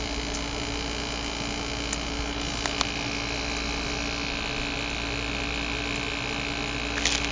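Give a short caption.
Steady electrical hum.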